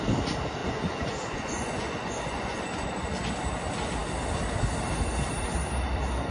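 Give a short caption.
Amtrak passenger train of Amfleet coaches rolling past, with steady wheel-on-rail noise and rumble as its last cars and rear cab car go by and it moves away.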